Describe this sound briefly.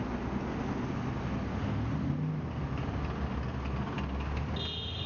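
Street traffic noise: a steady hum of car and bus engines and tyres on a busy road.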